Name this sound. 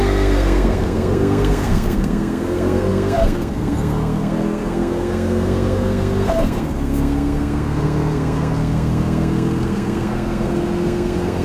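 truck engine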